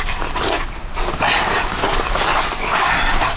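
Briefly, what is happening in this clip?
Newfoundland dog's play sounds.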